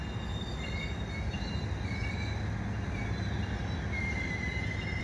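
Steady low rumble of an ALP45DP dual-mode locomotive idling with its commuter train at a station stop. Faint thin high-pitched whines come and go above it.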